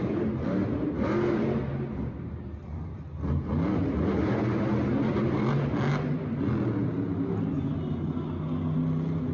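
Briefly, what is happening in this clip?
Monster truck's supercharged big-block V8 revving hard, pitch climbing and falling again and again as the truck lifts onto two wheels.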